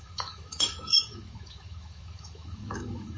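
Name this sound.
spoon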